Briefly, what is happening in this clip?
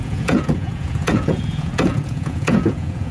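Large knife chopping a katla fish into pieces on a wooden block: a couple of single chops.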